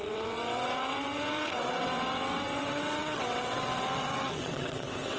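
Vehicle engine accelerating up through the gears: the pitch rises, drops back at two gear changes, climbs again and then holds steady before cutting off.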